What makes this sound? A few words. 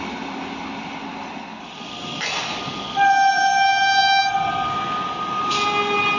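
train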